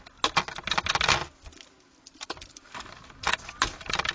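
Hand pop rivet gun being squeezed again and again to set a pop rivet through a rod holder's flange into a plastic kayak deck. Sharp metallic clicks and rattles come at uneven intervals.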